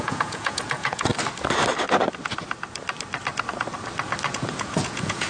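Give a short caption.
Kittens' claws and paws clicking and pattering on a hardwood floor as they chase a ribbon toy.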